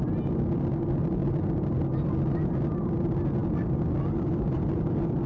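Steady, loud cabin noise of a jet airliner in flight: the drone of engines and rushing air, with a steady low hum running through it.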